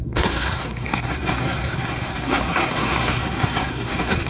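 Thin plastic takeout bags rustling and crinkling as they are handled and pulled apart, over a low steady hum.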